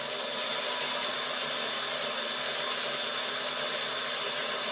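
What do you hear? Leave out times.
Milling machine spindle running steadily, a whine of several fixed tones over a high hiss, while a small drill bores tapping holes for M2 threads in an aluminium plate.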